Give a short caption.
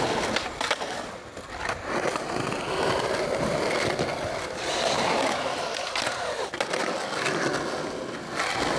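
Skateboard wheels rolling over concrete, broken by sharp clacks of the board hitting the ground several times.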